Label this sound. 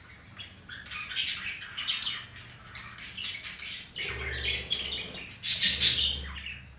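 budgie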